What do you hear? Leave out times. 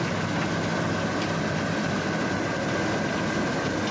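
Claas Lexion 740 combine harvester running while harvesting wheat: a steady engine drone under the whine of its threshing machinery.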